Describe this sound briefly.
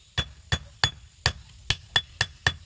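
Hand hammer forging a red-hot machete blade held in tongs.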